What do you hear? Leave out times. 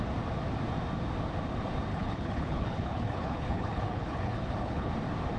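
Electric passenger train running steadily between stations, heard from inside the carriage: an even rumble of wheels on rails with a faint steady hum over it.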